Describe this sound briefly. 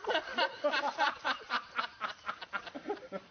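Men laughing in quick, rhythmic bursts.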